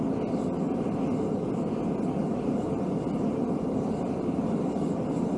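Mr. Volcano propane gas forge burner running steadily at high gas pressure, about 20 PSI, a lot louder than at low pressure as the forge heats toward 2400 °F.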